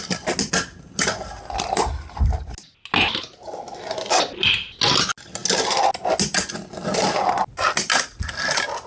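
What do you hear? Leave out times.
Fingerboard clattering on a hard tabletop and small ramp: an irregular run of sharp clicks, clacks and short rolling scrapes from the deck and its little wheels as tricks are popped and landed.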